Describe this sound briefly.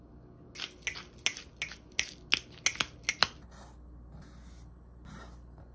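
Hand pepper grinder cracking peppercorns over raw pork belly.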